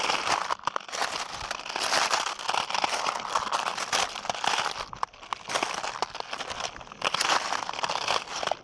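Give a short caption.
Footsteps crunching over rough, rubbly cooled lava rock, a crunch with each step one after another.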